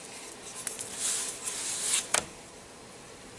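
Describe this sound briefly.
Light clicks and taps of small plastic model-kit parts being handled and set down on card over a cutting mat, with soft scratchy rustling of hands and parts on the card now and then. A faint steady hum runs underneath.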